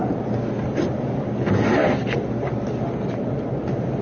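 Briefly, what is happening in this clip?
An orange paper packet being handled at a work bench.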